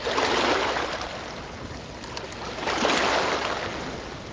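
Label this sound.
waves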